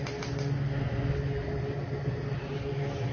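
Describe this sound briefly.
A home-built high-voltage circuit running: microwave oven transformers give a steady mains hum.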